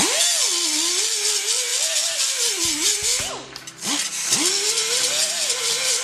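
Air die grinder with a 36-grit sanding disc grinding bare steel on a motorcycle fuel tank. The motor's whine sags and recovers as the disc is pressed into the metal, over a harsh grinding hiss. It runs in two stretches with a short break about halfway.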